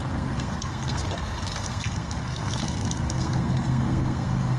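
Creek-side ambience with small splashes of shallow water and light crackles of brush being moved through, over a steady low rumble.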